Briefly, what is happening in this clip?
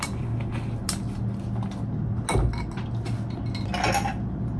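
Kitchen handling sounds: scattered clinks, knocks and clatter as a tin, packets and a glass are picked up and set down on a counter, over a steady low hum.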